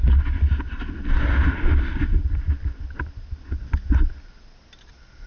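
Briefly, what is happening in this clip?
Low rumbling and rubbing on a helmet-mounted action camera as the helmet is moved and jostled, with many sharp knocks on the mount and case.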